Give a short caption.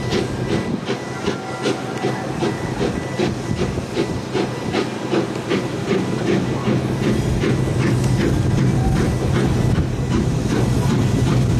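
Steam locomotive working, its exhaust beating in a steady rhythm over a hiss of steam, growing steadily louder.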